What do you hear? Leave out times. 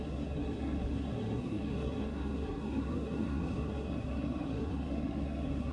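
Airliner cabin noise in the climb after takeoff: the steady rush and drone of an Airbus A320's jet engines, with several steady whining tones over it.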